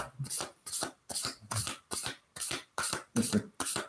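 A deck of oracle cards being shuffled overhand, hand to hand: a steady run of short, sharp swishes and slaps, about three a second.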